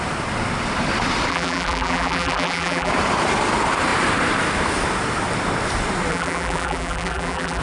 Queens Cres, Kingston, ON, Canada - Outside Leonard Hall
Please refer to the audio file for names of the location and the recordist. This soundscape recording is part of a project by members of Geography 101 at Queen’s University.